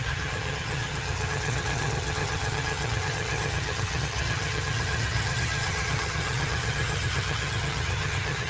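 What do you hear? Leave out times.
Triumph Bonneville America LT's 865cc parallel-twin engine idling steadily.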